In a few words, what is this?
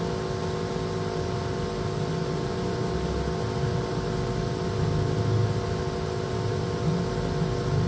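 hum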